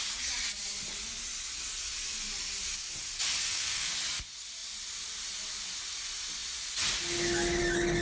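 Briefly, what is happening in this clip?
A steady hiss that changes level abruptly several times.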